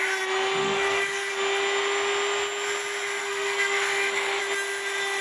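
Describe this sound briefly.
A Dremel rotary tool runs at a steady high speed with a constant whine, its small abrasive wheel grinding the head of a steel nail with a harsh hiss.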